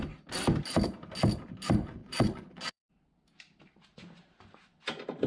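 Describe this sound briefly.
Hand ratchet wrench clicking as bolts are tightened during reassembly of ATV plastic body panels and rack, mixed with knocks and rattles of the plastic being fitted.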